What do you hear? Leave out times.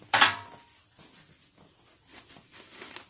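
Clear plastic wrap crinkling and rustling in irregular bursts as it is handled on polished steel armour plates.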